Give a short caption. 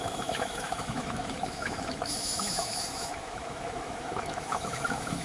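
Scuba diver breathing underwater through a regulator.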